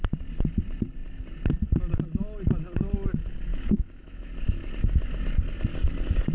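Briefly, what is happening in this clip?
A small motorbike riding over a rough dirt track: a constant stream of knocks and rattles from the bumps over a low rumble of wind on the microphone and the engine.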